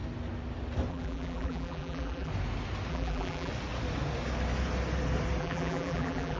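Motorboat engine running steadily underway, a low rumble with water washing along the hull.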